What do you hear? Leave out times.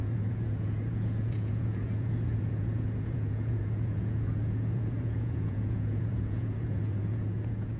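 Airliner cabin noise while taxiing: a steady low engine hum over an even rumble.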